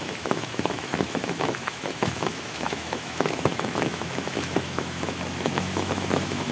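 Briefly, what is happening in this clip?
Steady rain falling on a wet road and vegetation, with close drops ticking all through.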